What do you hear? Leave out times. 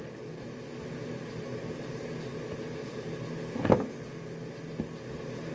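A steady mechanical hum with several pitched lines holds throughout. A few short knocks break in.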